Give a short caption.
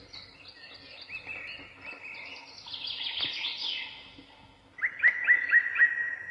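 Birdsong.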